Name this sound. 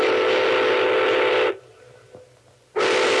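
steam whistle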